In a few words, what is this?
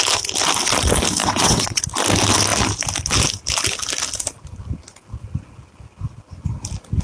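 packaging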